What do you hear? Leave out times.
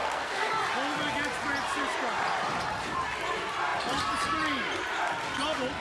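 A basketball being dribbled on a hardwood gym floor, under the loud shouting and yelling of a packed crowd of spectators.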